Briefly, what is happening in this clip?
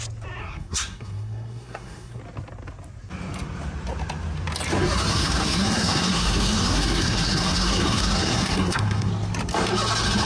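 Fiat 147 being cranked on its starter motor, a steady whirr that turns the engine over without it catching. The whirr breaks off briefly with a click and starts again. The engine is being flooded.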